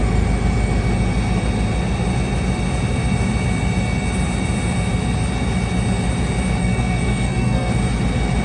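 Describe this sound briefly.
Helicopter engine and rotor running steadily, heard from inside the cabin: a loud, even low drone with a constant whine above it.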